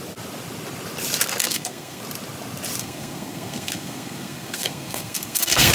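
Light clicks and paper rustles as pencil and paper are handled, then, near the end, a louder sliding rustle as the drawing paper on its board is turned on the table.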